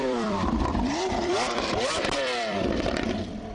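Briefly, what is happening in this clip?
Lamborghini Aventador's 6.5-litre V12 through a Capristo exhaust, revved hard in quick rising and falling blips with crackling from the exhaust.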